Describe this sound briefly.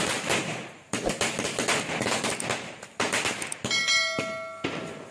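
A string of firecrackers going off in a rapid, continuous crackle of bangs, with two brief lulls.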